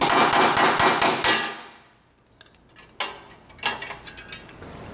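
A quick series of hammer blows, about six or seven in a second and a half, on a steel bracket whose spot welds have been drilled, knocking the welds loose from the frame rail; a couple of faint knocks follow.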